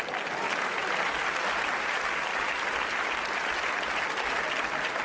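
Large theatre audience applauding steadily in response to a joke.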